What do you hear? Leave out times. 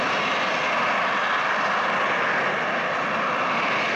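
Airshow aircraft noise.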